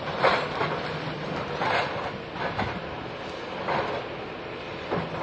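Demolition excavator's diesel engine running under load while its demolition attachment crunches and clanks through concrete rubble and debris, with irregular loud knocks every second or two.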